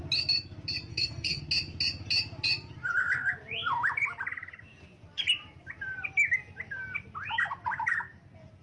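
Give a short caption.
Bornean white-rumped shama singing loudly in varied phrases: harsh chattering notes, short rising whistles and sharp clicks.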